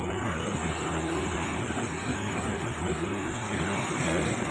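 Large road vehicle on the move: a steady drone of engine and road noise heard from inside the cab, with a constant low hum under it.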